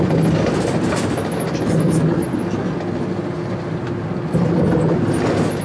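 Inside a moving city bus: steady engine and road noise, the engine swelling a few times, with faint knocks and rattles.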